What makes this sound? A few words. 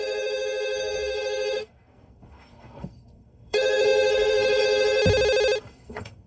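phone ringtone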